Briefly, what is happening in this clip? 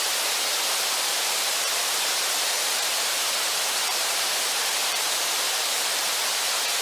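Steady, even rush of the Brooks River's flowing water.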